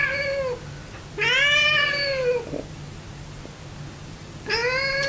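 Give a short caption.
Domestic cat meowing while held.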